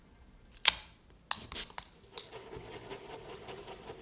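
Two-part epoxy handled and mixed: a sharp click about a second in and two smaller clicks from the syringe, then a soft, steady scraping as a wooden stick stirs the glue on a card block.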